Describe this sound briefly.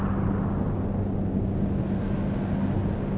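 Steady low rumbling drone with a constant hum underneath, unchanging in level.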